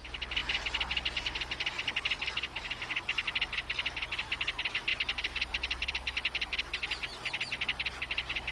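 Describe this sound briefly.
Insects trilling in a steady chorus.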